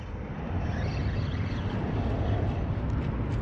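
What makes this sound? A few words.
fishing reel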